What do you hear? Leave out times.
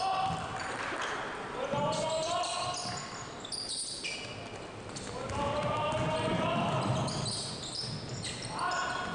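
Basketball game in a large sports hall: the ball bouncing on the court floor among players' shouts and calls, with the echo of the hall.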